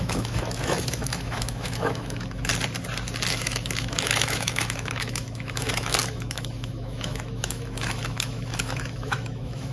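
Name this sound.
plastic packaging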